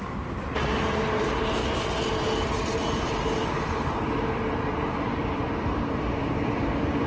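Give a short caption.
Highway traffic.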